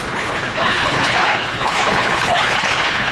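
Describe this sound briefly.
Ice hockey play in an indoor rink: skates scraping the ice and sticks and puck clacking, with indistinct spectator voices and shouts throughout.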